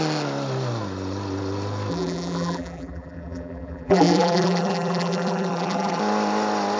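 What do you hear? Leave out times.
Suzuki GSX750F inline-four engine revving hard during a burnout, its pitch swinging up and down with the throttle while the rear tyre spins and smokes.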